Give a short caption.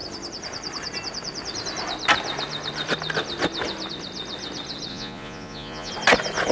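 Digging tools, a steel digging bar and a spade, knocking into the earth of a post hole.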